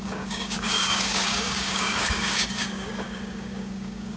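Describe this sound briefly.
Hand carving chisel cutting into wood.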